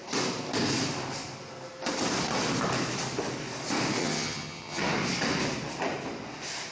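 Gloved strikes landing in a sparring exchange: about a dozen dull thuds at an irregular pace, each with a short echo.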